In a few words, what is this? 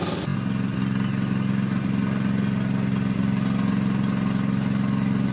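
power tiller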